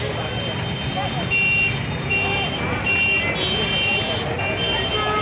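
A JCB backhoe loader's reversing alarm beeping repeatedly, starting about one and a half seconds in, over its running engine, with crowd voices behind.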